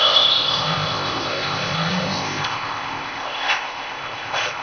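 Car and road noise from traffic. A high, steady tone cuts off about half a second in, then an engine note rises in pitch about one to two seconds in, and there are two short clicks near the end.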